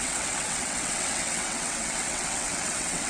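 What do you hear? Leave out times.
Chitrakoot Falls on the Indravati River in heavy flood flow, a loud, steady rush of water pouring over the rock ledges and crashing into the pool below.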